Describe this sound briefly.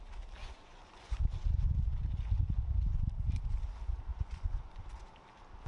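Outdoor wind buffeting the microphone in gusts, with scattered footsteps crunching on dry fallen leaves.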